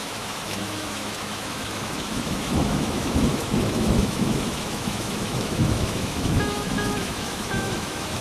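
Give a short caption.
Heavy rain pouring steadily on a street.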